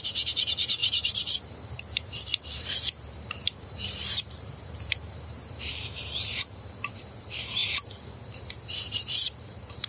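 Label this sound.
knife sharpener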